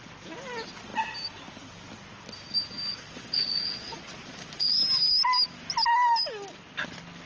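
Dogs play-wrestling, one giving short, high-pitched squeals and whines: a few brief squeals, then a louder run of squeals past the middle ending in a short falling whine.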